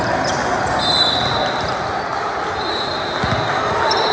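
Basketball game on a hardwood court: the ball bouncing as players dribble, sneakers squeaking on the floor in a few high squeals, and indistinct shouting voices throughout in a large gym.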